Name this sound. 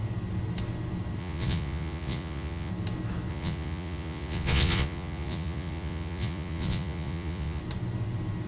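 computer mouse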